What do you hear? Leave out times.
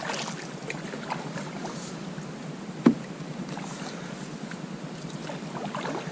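Kayak paddles dipping and splashing in calm creek water in an uneven rhythm.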